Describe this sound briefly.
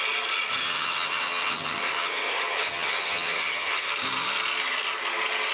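Small vertical bandsaw cutting through a thin wooden knife-handle scale: a steady sawing noise of the blade in the wood.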